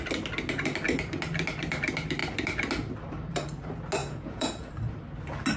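Quick run of light clicks from a kitchen utensil working in the raita for about three and a half seconds, then a few sharper single clicks.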